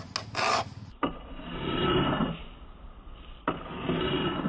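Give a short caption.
A flat hand file drawn in two long strokes along the steel of a clamped kukri blade.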